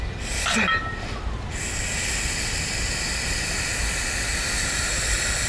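A man lifting weights lets out a short grunt with a forced breath about a second in, the last of a run of rep grunts. It is followed by a steady hiss lasting about five seconds, and a brief rush of breath-like noise with a low thump near the end.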